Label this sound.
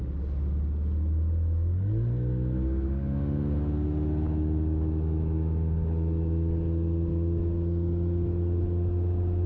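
outboard motor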